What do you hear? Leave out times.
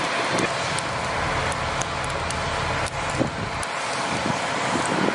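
Heavy-duty tow wreckers' diesel engines running steadily.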